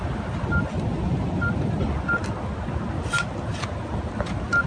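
Mobile phone keypad beeps as a number is dialed: five short beeps at one pitch, spaced irregularly, some with a faint key tap.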